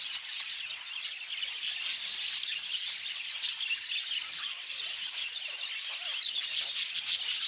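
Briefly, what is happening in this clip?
A flock of exhibition budgerigars chattering together: a dense, continuous warble of chirps and squawks.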